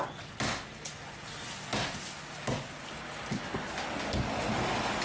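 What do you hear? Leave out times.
Knife blade knocking against a wooden stump chopping block as a large barracuda is cut.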